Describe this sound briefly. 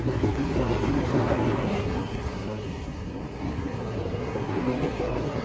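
Intermodal freight train's double-stack container and trailer cars rolling past at speed: a steady, loud rumble of steel wheels on the rails that swells louder a few times as cars go by.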